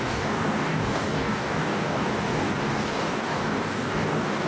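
Chicken, bacon and vegetables sizzling in a steaming pan, a steady crackling hiss.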